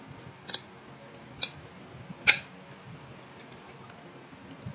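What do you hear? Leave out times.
Eating sounds: chewing, with a few sharp clicks of a metal spoon and fork against a plate.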